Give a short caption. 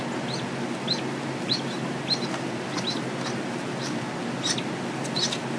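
Newly hatched chicks peeping: many short, high chirps, some in quick runs, over a steady low hum from the incubator.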